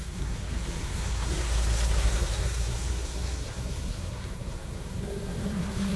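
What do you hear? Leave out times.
A motor vehicle's engine running nearby.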